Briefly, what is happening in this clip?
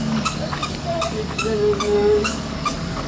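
Outdoor ambience.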